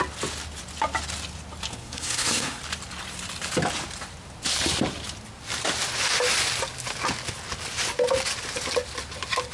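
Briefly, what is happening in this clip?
Dry wooden sticks knocking and clattering as they are handled and tossed onto a pile.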